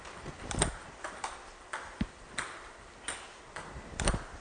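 Table tennis ball clicks as serves and receives are played: sharp ticks of the celluloid ball on the table and off the rackets, at irregular intervals. Two duller, heavier thumps fall about a second in and near the end.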